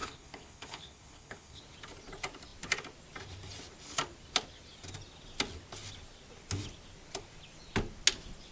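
Scattered light plastic clicks and knocks from a diesel fuel filter assembly being handled, as its filter head is seated and the locking ring screwed on by hand. There are sharper knocks near the end.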